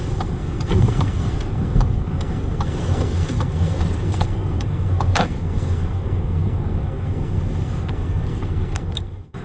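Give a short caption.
Car road noise heard from inside the cabin while driving: a steady low rumble of engine and tyres with scattered sharp clicks and ticks.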